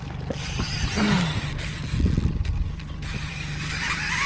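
Fishing reel being wound in, a ratcheting mechanical whir, over the steady low hum of an idling boat motor.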